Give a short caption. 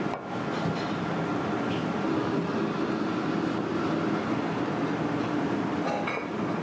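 Steady loud roar of commercial kitchen equipment with a thin, steady high whine, broken by a few light knocks and clinks from tofu being cut with a cleaver on a wooden board and set on a plate.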